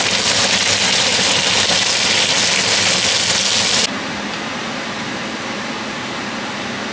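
Asparagus spears sizzling in sauce in a cast iron skillet, a loud steady hiss that cuts off abruptly a little under four seconds in, leaving a quieter steady background noise.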